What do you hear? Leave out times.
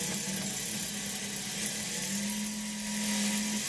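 Large Ford Falcon / F100 V8 starter motor spinning free on the bench, run straight off a battery lead without its solenoid, with a steady whir and hum.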